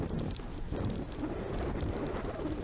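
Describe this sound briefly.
Wind rushing and buffeting over the microphone of a camera on a bicycle descending fast in heavy rain, with the hiss of rain and wet tyres on the road. A steady, loud, rough rush with no break.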